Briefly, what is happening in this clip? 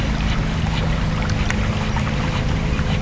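Steady wash of flowing river water and wind on the microphone, with a few faint ticks.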